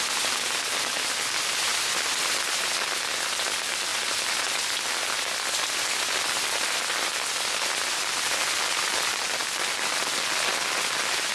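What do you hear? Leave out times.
Steady, heavy rain falling on garden plants, flowerpots and waterlogged ground.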